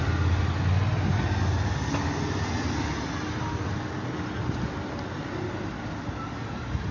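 Street traffic: a motor vehicle's engine running close by and fading steadily as it moves away, over general road noise.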